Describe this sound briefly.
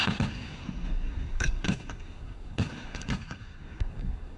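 Fireworks shells going off from racks of mortar tubes on the firing line.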